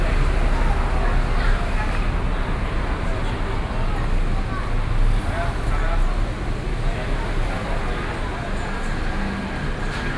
Sec., Jiaoxi Rd., Jiaoxi Township - Walking on the road
Walking on the road, Various shops voices, Traffic Sound
Sony PCM D50+ Soundman OKM II